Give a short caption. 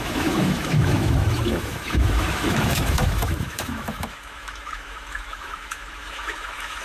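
Sea water splashing and slapping as a hooked gurnard thrashes at the surface beside the boat.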